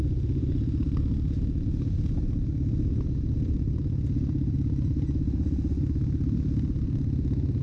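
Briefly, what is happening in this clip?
Off-road vehicle engine running along a dirt trail.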